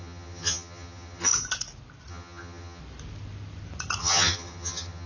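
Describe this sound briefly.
Slime being squeezed out of plastic piping bags onto a dish of slime and foam beads.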